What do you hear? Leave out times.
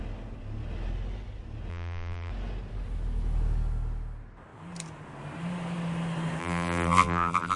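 A car engine runs and revs.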